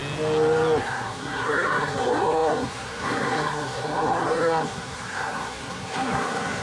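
A herd of cattle swimming through floodwater, mooing again and again: long, drawn-out calls, several overlapping, from animals being swept along by the flood.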